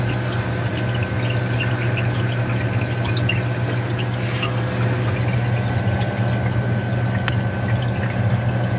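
Water splashing and dripping in a saltwater aquarium sump over a steady low pump hum, with scattered small drips.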